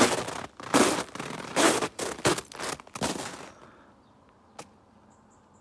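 Boots crunching through crisp, frozen snow, one step a little under a second apart; the footsteps stop about three seconds in. A single sharp click follows a second or so later.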